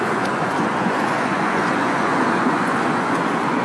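Steady traffic and road noise: an even, unbroken rush with no distinct events.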